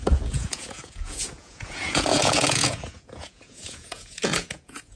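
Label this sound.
toy blaster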